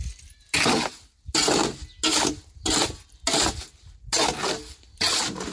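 Steel shovel scraping and scooping through wet cement mix in a metal wheelbarrow, about seven strokes in a steady rhythm.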